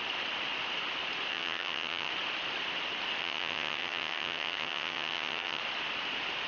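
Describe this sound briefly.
Steady rush of flowing river water, an even hiss with no separate splashes or other events.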